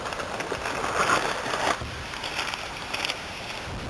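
Cardboard shipping box being opened by hand: soft rustling and scraping of the cardboard flaps, loudest a little over a second in, followed by a few light clicks.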